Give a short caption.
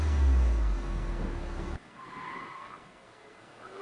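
Alfa Romeo Giulietta QV's 1750 TBi turbocharged four-cylinder, heard at the tailpipe, revved repeatedly at a standstill, its pitch rising and falling several times. After a cut.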